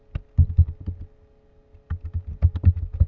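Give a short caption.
Typing on a computer keyboard: keystrokes in two quick runs.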